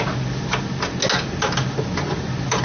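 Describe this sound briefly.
Irregular small clicks and metallic taps from hands working a metal expansion-slot bracket in an open desktop PC case, over a steady low hum.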